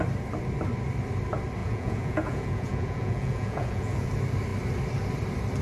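A wooden spoon stirring onions and mushrooms in a frying pan, scraping and knocking against the pan about half a dozen times, the sharpest knock about two seconds in, over a steady low rumble.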